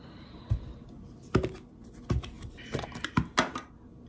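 Tableware being handled on a table: a ceramic bowl with a metal spoon in it set down, giving about half a dozen light knocks and clicks, closer together near the end.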